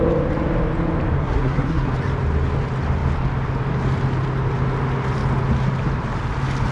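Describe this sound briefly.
An engine drones steadily.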